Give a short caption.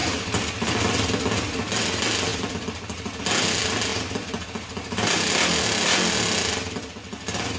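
High-compression, hot-cammed Harbor Freight Predator 212 single-cylinder four-stroke go-kart engine running hard, its pitch rising and falling with the throttle.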